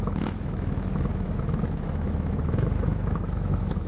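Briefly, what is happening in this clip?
Yamaha SR400's single-cylinder four-stroke engine through a Goods tapered-cone slip-on muffler, heard from the rider's seat.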